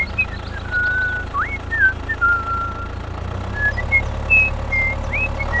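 A string of short high whistled chirps, some held briefly and some sliding quickly up or down, over a steady low engine-like rumble.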